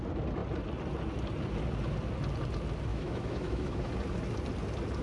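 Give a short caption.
Car wash equipment running.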